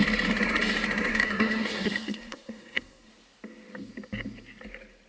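Mountain bike rolling along a gravel track: tyre noise on the loose stones with scattered knocks and rattles from the bike. It gets quieter after a couple of seconds and dies away near the end.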